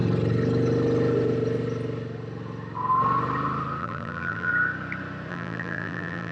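Side-by-side UTV engine picking up from a slow pulsing run to a loud acceleration at the start, then easing to a steadier drone. A rising whine joins about two and a half seconds in.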